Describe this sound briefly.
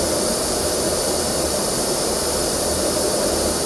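Fighter jet engines running, a steady hiss and rumble with a high whine.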